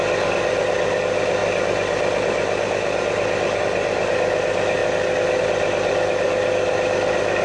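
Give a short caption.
Fishing vessel's engines and fish-pumping machinery running steadily.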